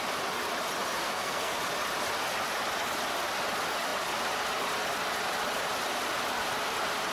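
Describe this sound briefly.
Kubota ER470 combine harvester running steadily while reaping rice: a loud, unbroken mix of engine, threshing and cutting noise.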